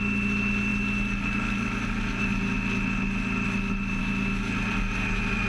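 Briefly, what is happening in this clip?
Vehicle cruising at steady highway speed: a constant engine drone with road and wind noise, plus a steady high-pitched whistle.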